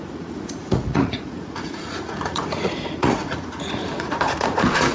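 Handling a boxed card game: a deck of cards and the cardboard box with its plastic tray being moved, giving a few light taps and knocks, the sharpest about three seconds in, with faint rustling between.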